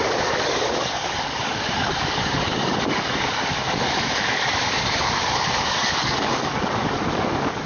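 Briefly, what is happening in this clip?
Sea surf.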